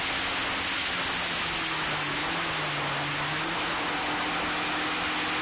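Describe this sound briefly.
Onboard sound of a Locost race car at speed: steady, loud wind rush over the action-camera microphone, with the engine note showing through underneath, rising with the revs and dipping at intervals.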